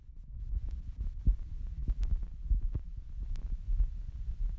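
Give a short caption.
A steady, uneven low rumble with irregular thumps.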